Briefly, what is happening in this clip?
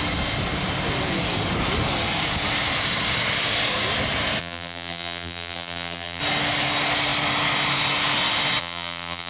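WhiteKnightTwo's four Pratt & Whitney Canada PW308A turbofan engines running as the twin-fuselage carrier aircraft taxis close by.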